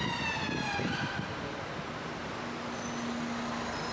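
Busy street traffic: a steady rush of passing vehicles, opening with a whine that falls slowly in pitch over about a second and a half as a vehicle goes by close.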